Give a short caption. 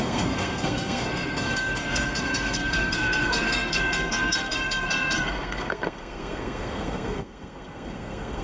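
Freight cars of a Canadian National train rolling past a grade crossing: a heavy, steady rumble of steel wheels on rail with clattering over the joints.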